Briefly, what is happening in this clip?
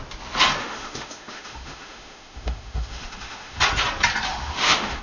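Steel J trim being worked into place under a ribbed steel wall panel: irregular metal scraping and rattling as the trim is slid and pushed up under the sheet.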